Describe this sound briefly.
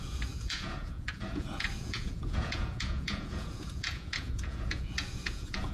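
Torque wrench ratcheting in irregular runs of sharp clicks as the bolts of the rear differential's electromagnetic coupler are tightened to 42 N·m, over a low steady hum.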